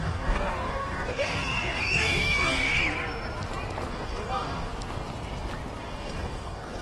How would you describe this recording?
Berlin Buch, Sunday evening, walking from Wolfgang-Heinz-Str. to river Panke, along a residential project for refugees, a skate park, manholes with water, a playground, and the almost silent river Panke. (Sony PCM D50, Primo EM272)